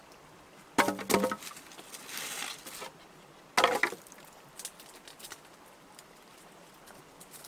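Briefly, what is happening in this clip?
Irregular crackling and rustling of dry leaf litter and twigs, with scattered clicks of small stones, from someone moving barefoot over rocks and rummaging among them.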